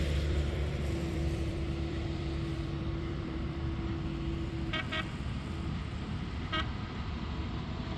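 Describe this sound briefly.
Diesel engines of maintenance-of-way track machines rumbling as they approach along the rails, with an engine drone that rises and falls.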